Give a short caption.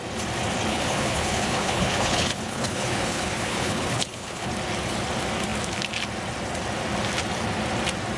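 Vegetables frying in a hot pan: a steady sizzle with fine crackles, dipping briefly a few times.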